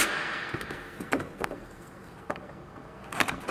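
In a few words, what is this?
power tool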